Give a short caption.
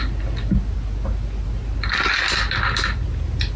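Spoon scraping and clinking inside a plastic cup of iced milk tea as boba pearls are spooned out, in a few short scrapes.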